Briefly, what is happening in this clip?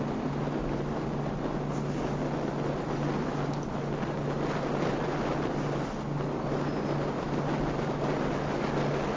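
Wind rushing over the microphone of a camera mounted on the roof of a moving car, mixed with the car's road noise and turned well down, with a steady low hum underneath.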